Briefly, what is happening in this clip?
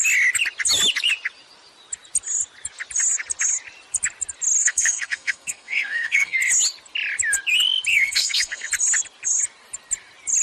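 Eurasian blackbird singing.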